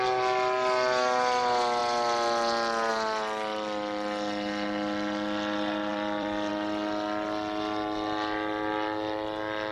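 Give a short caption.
Desert Aircraft DA-70 twin-cylinder two-stroke gas engine and 24x10 carbon propeller of a large radio-controlled aerobatic plane running in flight. Its pitch rises and falls with the throttle during the manoeuvres.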